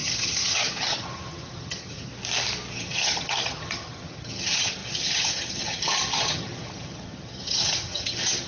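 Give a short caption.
Kitchen shears snipping through green onion stalks, crisp cuts coming in four short runs of quick snips.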